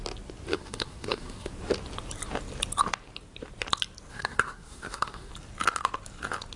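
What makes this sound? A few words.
eating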